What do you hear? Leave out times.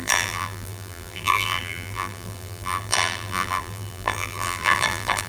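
A metal spoon clinking and scraping against a small ceramic dish while scooping out sambal: a couple of sharp clinks.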